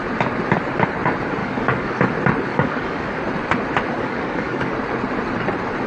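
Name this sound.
knocking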